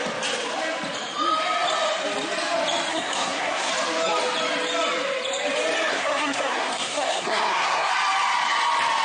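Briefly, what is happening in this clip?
Game sound from basketball games in gyms: crowd voices and shouts with a basketball bouncing.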